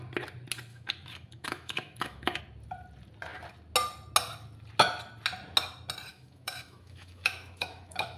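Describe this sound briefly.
A metal spoon clinking and scraping against a ceramic bowl in irregular knocks while a stuffing mixture is stirred and scooped into crab shells.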